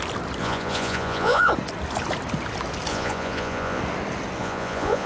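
Small waves lapping and slapping against a concrete harbour quay, a steady wash with little clicks. About one and a half seconds in comes a short, loud high call that rises and falls, and near the end a fainter rising one.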